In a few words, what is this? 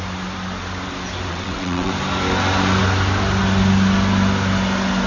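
motor hum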